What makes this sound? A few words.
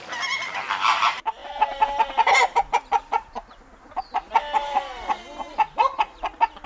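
cow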